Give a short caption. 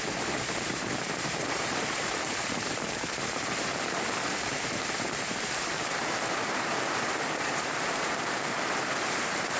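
Heavy rain pouring steadily onto foliage, palm fronds and a wet paved road: a dense, even hiss.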